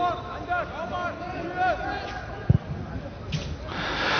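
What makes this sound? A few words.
whistle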